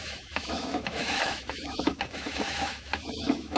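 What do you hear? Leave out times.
Sewer inspection camera and its push cable being fed down a drain pipe: continual irregular rubbing and scraping with frequent sharp clicks and knocks as the camera head drags along the pipe walls and over joints.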